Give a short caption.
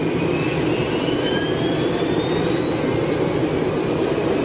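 Helicopter turbine engine spooling up: a steady, loud rushing noise with several whines climbing slowly in pitch throughout.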